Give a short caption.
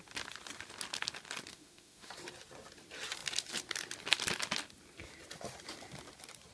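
Clear plastic packaging bags crinkling and rustling in irregular bursts as bagged doll clothes on plastic hangers are handled and shifted around in a cardboard box.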